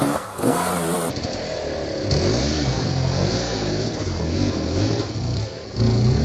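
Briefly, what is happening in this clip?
Off-road enduro motorcycle engines revving hard under load on steep mud and dirt climbs, with rapid throttle blips making the pitch rise and fall quickly.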